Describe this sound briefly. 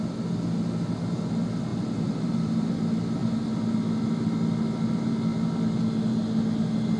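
McDonnell Douglas MD-11's Pratt & Whitney turbofan engines running steadily as the jet climbs after takeoff, heard inside the cabin.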